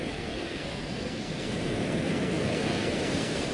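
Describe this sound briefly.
Ocean surf: waves breaking and washing in.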